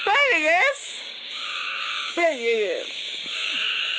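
Loud, steady night chorus of calling frogs, pulsing in overlapping bands. A wavering, voice-like call rises over it about half a second in, and a shorter falling call comes about two and a half seconds in.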